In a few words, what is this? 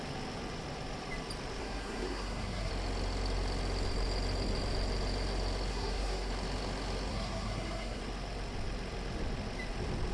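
bus engine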